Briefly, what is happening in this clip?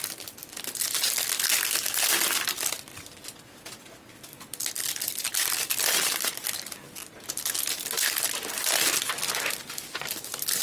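Trading-card pack wrappers being torn open and crinkled by hand.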